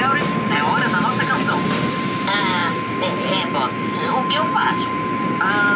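Automatic car wash running: a steady wash of water spray and machinery noise as cloth curtains sweep over a car, with a higher hiss of spray for about two seconds near the start. Voices talk over it throughout.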